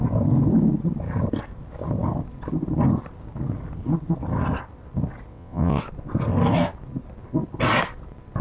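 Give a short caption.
Two boxer puppies play-growling and grumbling in irregular short bursts as they wrestle, with a few sharper cries.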